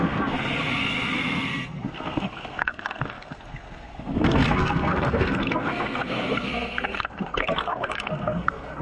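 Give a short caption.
Scuba regulator breathing underwater.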